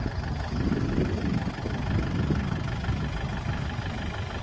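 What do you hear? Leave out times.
Kubota tractor's diesel engine running steadily.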